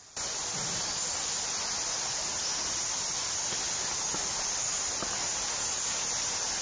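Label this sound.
hiss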